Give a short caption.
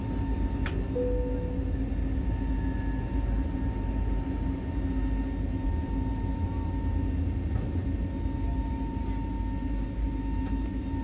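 Steady cabin noise inside an Airbus A320neo airliner: a low rumble with a constant engine hum, even in level throughout.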